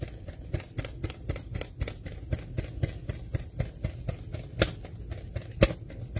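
A stiff paper card waved quickly back and forth as a hand fan, flapping in a rapid, even rhythm, with two sharper snaps near the end.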